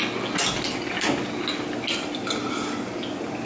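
A person chewing a large mouthful of chocolate cake with ganache: faint, irregular mouth clicks and smacks, roughly one every half second.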